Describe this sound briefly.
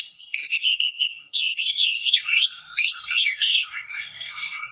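Oriental magpie-robin singing continuously: a rapid, varied stream of whistled and chirping phrases, with a couple of louder, sharper notes along the way.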